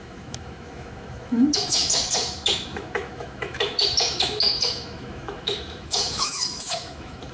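Baby monkey making a quick run of short, high squeaks and chirps while it is bottle-fed, with a longer falling squeal near the end.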